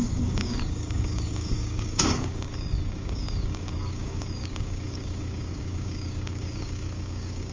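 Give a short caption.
Tractor engine running in a steady low drone.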